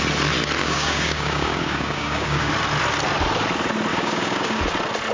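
Dirt bike engines running as riders ride a dirt trail. The engine sound changes about three and a half seconds in, and a short rising-then-falling tone comes near the end.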